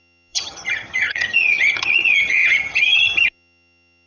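Birds chirping over faint background noise: many short chirps that glide up and down. They start about half a second in and cut off suddenly near the end.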